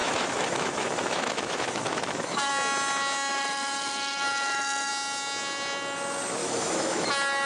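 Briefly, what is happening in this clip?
Diesel locomotive's horn sounding long, steady blasts.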